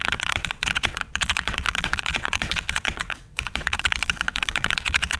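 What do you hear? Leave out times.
Continuous typing on a Gentleman65 custom mechanical keyboard with an acrylic plate, lubed Gateron Red Ink V2 linear switches and GMK Cherry-profile ABS keycaps.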